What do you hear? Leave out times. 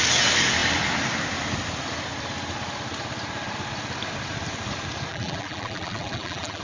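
A motor-vehicle engine runs steadily under road and traffic noise.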